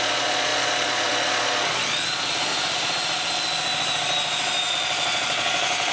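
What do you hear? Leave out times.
Small portable generator engine running steadily under load, with the high whine of a handheld electric power tool running off it.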